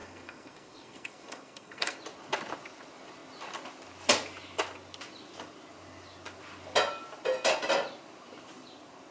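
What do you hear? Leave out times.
Sulcata tortoise grazing on lawn grass.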